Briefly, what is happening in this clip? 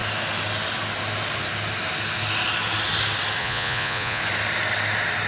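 Tractor engines working under load across a field, a steady distant drone over a constant low hum.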